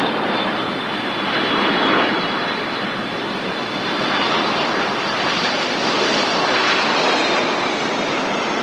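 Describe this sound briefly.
Airbus A330-300 on final approach, its Pratt & Whitney PW4000 turbofans at approach power: a steady jet rumble with a thin high whine.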